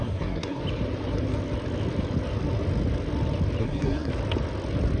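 Riding noise from a bicycle on asphalt: a steady low rumble of tyres rolling and wind on the microphone, with a few faint ticks.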